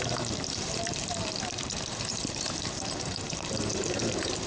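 Hot oil in a steel kadai sizzling and crackling around prawn pakodas as they deep-fry, while fried pieces are lifted out on a slotted spoon with oil dripping back into the pan. A single sharp metal clink about three and a half seconds in, as the spoon meets a steel plate.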